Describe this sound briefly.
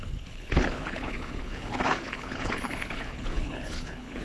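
Mountain bike riding down a dirt trail strewn with dry leaves: a steady rolling, rattling rumble of tyres and bike over the ground, with a few sharp knocks from bumps.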